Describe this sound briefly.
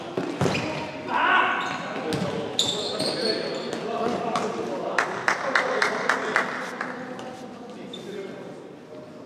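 Indoor futsal play: the ball being kicked and bouncing on the hard court floor, with players' shouts, echoing in a large sports hall.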